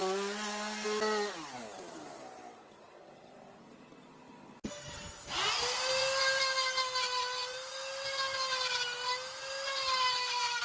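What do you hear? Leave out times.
Chainsaw revving and cutting into wood in two long runs, its pitch sliding down as it drops back between them.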